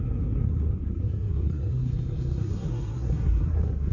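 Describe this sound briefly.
Yamaha Aerox 155 scooter's single-cylinder four-stroke engine running while riding, its note shifting as the throttle opens and closes.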